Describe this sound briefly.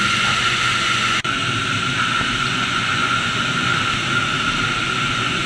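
High-pressure washer wands spraying water onto a semi truck: a steady hiss and rush, with a constant high whine running through it.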